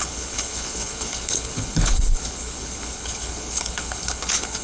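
Small clicks and knocks of a DVD player's plastic parts being handled and pried apart, with a cluster of low thumps about two seconds in, over a steady low hum.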